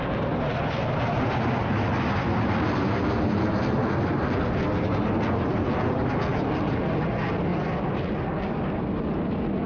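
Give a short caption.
Blue Angels F/A-18 jets flying overhead.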